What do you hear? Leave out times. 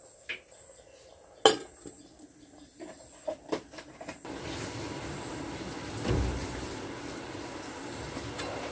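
Aluminium cooking pot and lid clanking.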